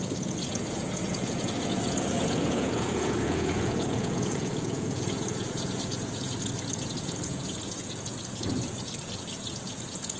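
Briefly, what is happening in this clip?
Chicken lollipops deep-frying in a kadai of hot oil.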